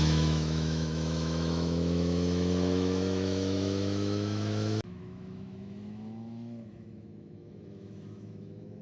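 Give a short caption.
Motorcycle engine accelerating out of a bend, its pitch rising steadily.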